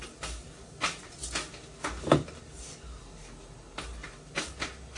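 A few scattered light knocks and thumps over a faint low hum, the loudest about two seconds in: someone moving about a small room.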